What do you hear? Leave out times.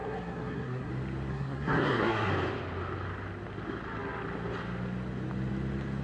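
Amtrak GE Genesis diesel locomotives approaching: a steady low engine drone whose pitch shifts slightly.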